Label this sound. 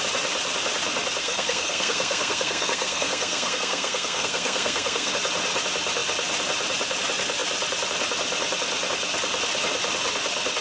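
lathe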